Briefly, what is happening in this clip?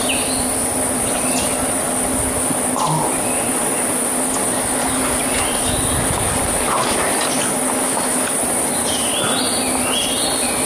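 Steady, high-pitched insect drone, like crickets or cicadas in tropical montane forest, holding at one pitch throughout. It is broken now and then by small clusters of faint, short high chirps and a few brief clicks.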